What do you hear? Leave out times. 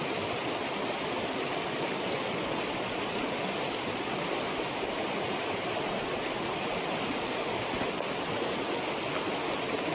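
Rushing water of a small rocky mountain stream tumbling through riffles.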